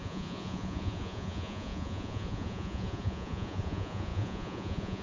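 Steady wind noise on the microphone: an even rushing hiss with a low rumble. A brief click comes near the end.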